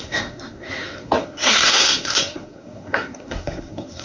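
Plastic packaging rustling and a small plastic appliance being handled: scattered crinkles and light knocks, with one longer, louder rustle about two seconds in.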